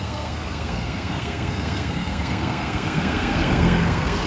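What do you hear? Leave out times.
A heavy vehicle passing close by.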